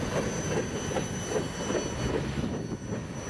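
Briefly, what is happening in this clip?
Freight train of tank cars rolling past, a steady heavy rumble of steel wheels on rail with a thin high wheel squeal.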